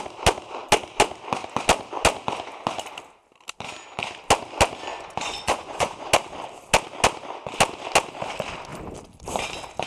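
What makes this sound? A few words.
pistol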